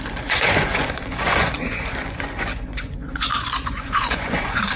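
A person chewing crunchy food close to the microphone, with about five crisp crunching bites roughly a second apart.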